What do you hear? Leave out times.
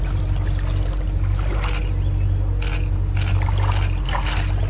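Shallow river water trickling and splashing in short, irregular strokes over a low, steady rumble.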